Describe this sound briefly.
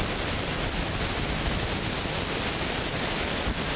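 Wind buffeting the microphone of a camera riding along on a moving motorbike, a loud, even rush of noise.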